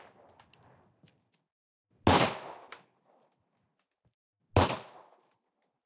Handgun Clip Magazine Shot
magazine, bullet, handgun, pistol, rifle, shooting